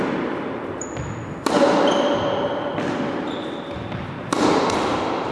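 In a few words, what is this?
tennis ball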